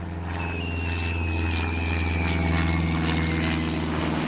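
Propeller airplane engine droning steadily, with a high whine that slides slowly down in pitch through the middle, as of a plane flying past.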